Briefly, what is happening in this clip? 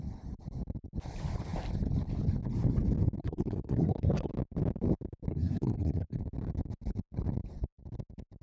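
Strong wind buffeting the microphone.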